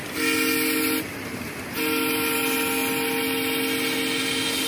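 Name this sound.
steam whistle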